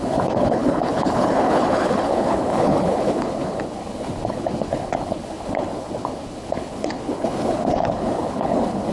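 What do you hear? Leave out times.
Sea water washing and gurgling among shoreline rocks, with a scattering of sharp clicks and taps.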